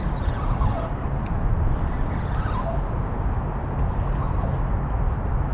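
A few faint, short bird chirps over a steady low rumbling noise.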